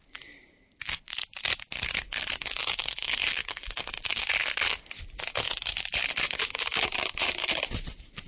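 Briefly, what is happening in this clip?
Velcro hook-and-loop circles being peeled apart close to the microphone.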